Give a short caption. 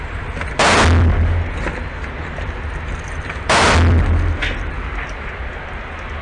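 Gunshots at an indoor range.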